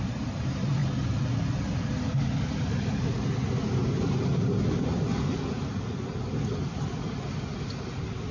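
Low, steady rumbling background of the rocky seashore at low tide, surf and moving air, swelling a little about four seconds in. One short sharp knock about two seconds in.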